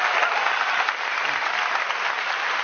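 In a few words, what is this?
applause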